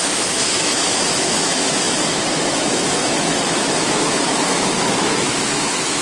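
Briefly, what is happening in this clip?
MiG-29M OVT fighter's twin jet engines running at a flying display.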